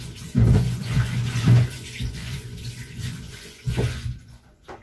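Kitchen tap running into the sink while leafy greens are rinsed by hand in a plastic basket, with splashing and a few soft knocks. The water stops about four seconds in.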